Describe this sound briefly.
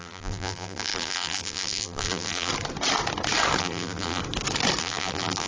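Crinkling and tearing of a Panini Select trading-card pack's foil wrapper as it is ripped open by hand.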